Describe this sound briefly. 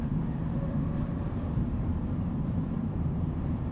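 City tram running along the track.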